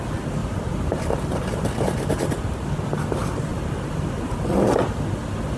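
Paintbrush scratching and dabbing paint onto a textured canvas: faint scattered scrapes, with one louder scrape about four and a half seconds in.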